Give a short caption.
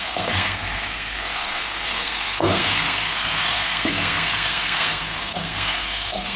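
Beef and vegetable stir fry sizzling in a hot steel wok on the wok's residual heat with the hob switched off, while a slotted metal spatula scrapes and knocks against the wok at irregular moments.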